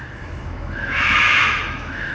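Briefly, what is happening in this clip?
Lesser sulphur-crested cockatoo screeching.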